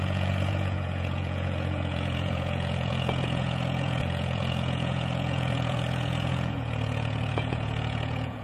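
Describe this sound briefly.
Tractor engine running steadily, its pitch stepping down slightly a few times.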